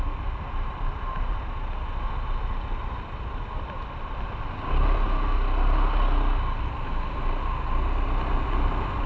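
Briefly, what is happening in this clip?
Motorcycle running on the road while being ridden, a steady engine and road noise.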